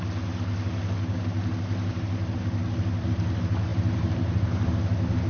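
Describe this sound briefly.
Racing hydroplane's engine: a steady, even-pitched drone that grows steadily louder as the boat approaches.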